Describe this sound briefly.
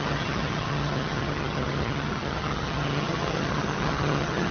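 Steady city street traffic, a wash of passing vehicles.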